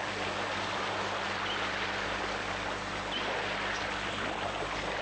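Beach ambience: surf washing ashore in slow swells of noise about every two seconds, with a few faint short high chirps.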